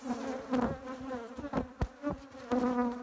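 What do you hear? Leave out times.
Many honeybees buzzing around an open hive: a steady, dense hum with its pitch wavering slightly as bees pass close. Scattered short knocks and bumps run through it.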